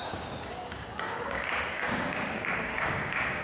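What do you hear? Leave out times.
Basketball game sounds in a large, echoing sports hall: the ball being bounced and dribbled on the wooden court, with players' voices calling out over it.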